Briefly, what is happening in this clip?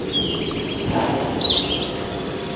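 Outdoor ambience: a steady low background noise.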